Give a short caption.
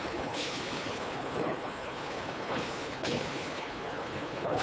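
Steady industrial din of tire conveyor lines running, with about four short, sharp hisses like compressed-air releases from pneumatic units.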